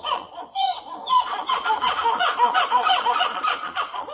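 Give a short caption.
Howler monkey calling.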